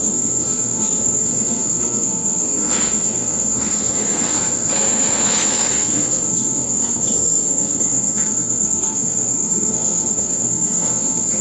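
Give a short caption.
A steady high-pitched whine, unbroken throughout, over low background noise.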